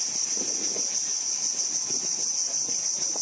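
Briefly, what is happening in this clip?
A steady, high-pitched, rapidly pulsing insect chorus over faint small waves lapping on sand.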